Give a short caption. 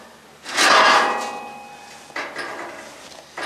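Steel chassis parts of a Model A Ford hot rod being handled and pulled apart, giving several separate metallic clanks that ring briefly.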